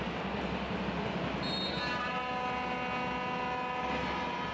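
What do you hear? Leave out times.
Crowd noise in a handball arena.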